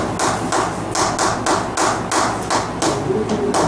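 Chalk tapping and scratching on a chalkboard as a line and a short word are written, in quick, sharp strokes about three a second.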